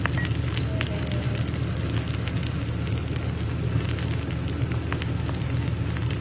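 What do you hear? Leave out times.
Fried rice with egg, yardlong beans and meat sizzling in a hot wok, a dense crackle of many small pops over a steady low hum.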